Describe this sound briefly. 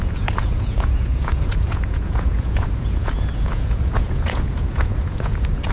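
Footsteps of someone walking on a paved park path, a run of short taps, over a steady low rumble, with a few high chirps now and then.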